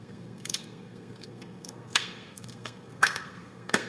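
A handful of sharp metallic clicks and taps at uneven intervals, the loudest two near the end, from a wrench handled against the engine's cylinder head.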